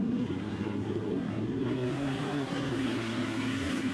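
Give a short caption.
Formula 4x4 off-road race truck engines revving up and down repeatedly as the trucks race past on a dirt track.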